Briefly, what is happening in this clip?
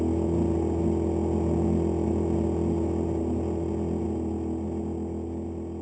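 30cc gas engine of a Great Planes Avistar radio-control model plane running in flight, heard from inside the model's cabin.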